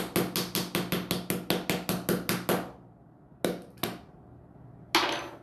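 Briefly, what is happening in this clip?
A small hammer tapping a breakable chocolate cake shell.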